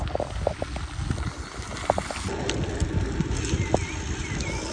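Bicycle tyres rolling over a gravel road, with wind buffeting the microphone and scattered gravel clicks; the rolling noise thickens about two and a half seconds in. A few faint high chirps come about three and a half seconds in.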